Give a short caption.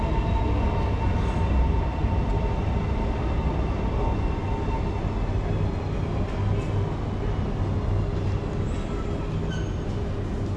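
Electric MRT train pulling into an underground station behind platform screen doors, over a steady low rumble and hum.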